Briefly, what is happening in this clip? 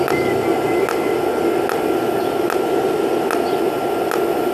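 Tenya TIG250PC welder in cold TIG mode, pulsing its arc automatically.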